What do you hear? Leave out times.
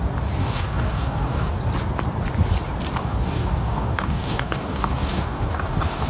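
Footsteps on dry grass and fallen leaves: irregular crackles and rustles scattered through, over a steady low rumble.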